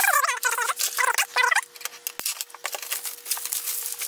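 Plastic packing around a new inkjet printer being handled: a loud wavering squeak for the first couple of seconds, then two sharp knocks and light crackling rustle.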